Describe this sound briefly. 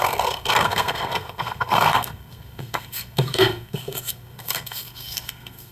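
Scissors cutting black paper.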